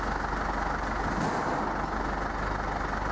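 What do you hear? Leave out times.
Tractor engine running steadily and loudly, a continuous even drone.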